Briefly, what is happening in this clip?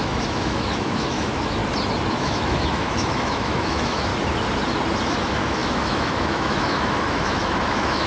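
Steady outdoor hum of distant road traffic.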